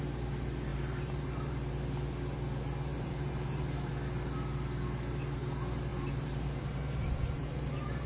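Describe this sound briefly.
Steady low mechanical hum with a constant high-pitched whine above it, unchanging throughout.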